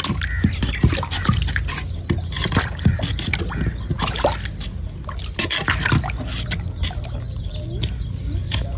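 A metal hand-tool blade scraping and chopping at wet mud and chopped fodder in a clogged drain channel to clear the blockage, a run of irregular wet scrapes and knocks with a little sloshing.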